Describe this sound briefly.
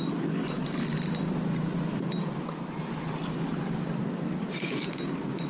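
Spinning reel being cranked in short spells, its gears giving a rapid clicking each time the handle turns.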